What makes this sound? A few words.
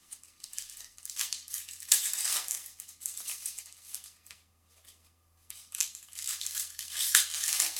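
card pack wrapper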